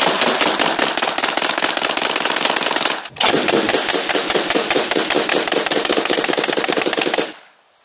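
Two AA-12 fully automatic 12-gauge shotguns fired together on full auto, the shots running into a rapid, continuous rattle. There is a brief break about three seconds in, then the firing resumes and stops abruptly near the end.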